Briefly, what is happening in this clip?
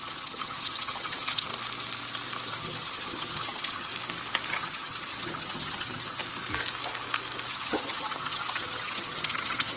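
Two whole masala-marinated sea bass frying in olive and coconut oil in a large pan: the oil sizzles steadily with a dense crackle of many small pops.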